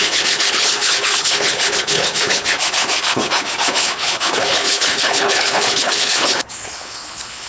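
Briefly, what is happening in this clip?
Sanding of hardened body filler on a steel wagon body panel: a loud, dense, scratchy rubbing made of rapid strokes.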